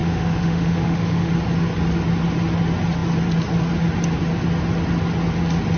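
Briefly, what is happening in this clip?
Jet airliner noise inside the cabin.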